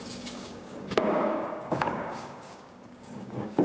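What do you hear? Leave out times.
Heavy wooden board knocking against a wooden nougat frame and table as it is set down.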